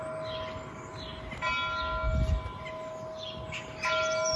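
A church bell tolling slowly: struck about one and a half seconds in and again near the end, each stroke ringing on with a long hum. Birds chirp throughout.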